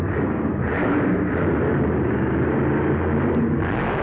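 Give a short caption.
Maximum Destruction monster truck's supercharged V8 engine running loud as the truck drives.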